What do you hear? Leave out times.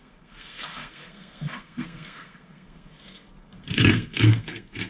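Large kitchen knife cutting through a baked pizza on a wooden chopping board.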